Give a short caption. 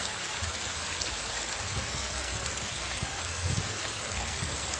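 Steady rushing of a small mountain stream running over rocks, with an uneven low rumble underneath.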